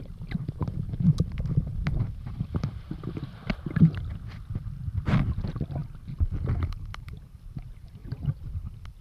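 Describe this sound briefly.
Underwater sound picked up by a submerged camera: a muffled low rumble of moving water with many scattered clicks and crackles, swelling louder a few times.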